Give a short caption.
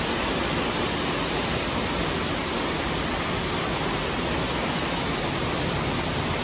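Flash-flood torrent of muddy water rushing down a street channel: a steady, even rushing noise.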